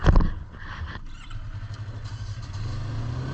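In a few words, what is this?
motorcycle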